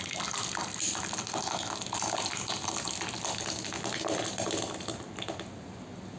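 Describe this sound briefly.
Thick chicken and carrot soup poured into a ceramic bowl.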